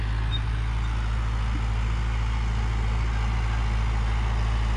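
Preet 6049 Agritrac tractor's diesel engine running steadily under load while pulling an 18-disc harrow, growing slightly louder as it comes closer.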